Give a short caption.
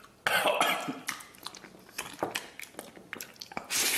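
Someone eating spicy rice noodles and braised pig's trotter with chopsticks.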